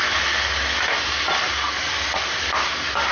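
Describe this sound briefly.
Wooden spatula stirring and scraping diced boiled potatoes around a metal kadhai over a low, steady sizzle of frying oil, with irregular knocks of the spatula against the pan.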